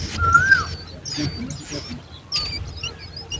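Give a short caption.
Songbird nestlings begging for food with thin, high chirps and twitters.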